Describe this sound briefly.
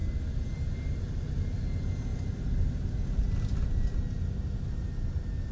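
Motorhome driving on the road, heard from inside the cab: steady engine and tyre rumble, with a faint thin high whine that drifts slightly up and down in pitch.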